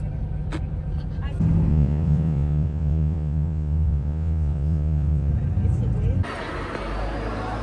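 Low, steady engine and road rumble heard from inside a moving coach bus, growing louder about two seconds in. It cuts off abruptly near the end and gives way to the murmur of voices in a large open lobby.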